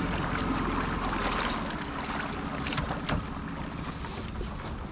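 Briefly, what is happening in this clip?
Small boat's outboard motor running steadily as it warms up.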